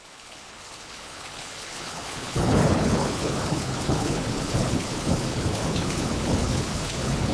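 Steady rain fading in from silence and growing louder; about two and a half seconds in, a deep thunder rumble comes in suddenly and rolls on under the rain.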